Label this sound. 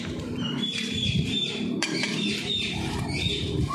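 parakeet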